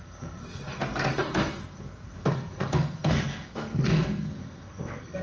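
A run of sharp clunks and knocks, bunched between about a half and four seconds in, with a low voice among them.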